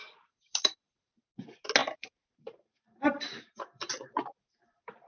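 Scattered clicks, knocks and brief rustles of kitchen containers and utensils being handled, in short separate bursts with dead silence between them, as video-call audio cuts out between sounds.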